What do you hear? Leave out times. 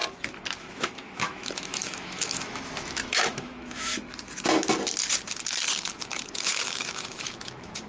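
Plastic wrapping of a pack of baseball cards being torn open and crinkled in the hands, an irregular run of crackles and sharp rustles.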